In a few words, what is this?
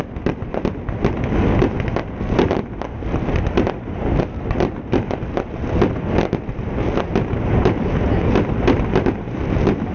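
fireworks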